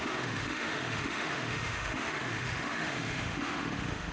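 2022 Kawasaki KX450F's single-cylinder four-stroke engine, breathing through a new Pro Circuit full exhaust, warming up on a stand. It idles, is revved up and down several times in quick succession, then settles back to a steady idle near the end.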